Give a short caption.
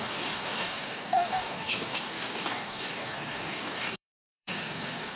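Insects droning in the forest.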